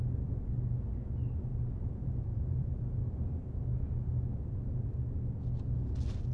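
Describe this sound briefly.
A steady low rumble.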